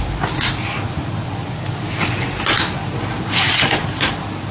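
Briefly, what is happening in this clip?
A stack of Panini stickers handled by hand: soft flicks and swishes as single stickers are slid off the stack and dropped onto a pile, about ten at irregular intervals.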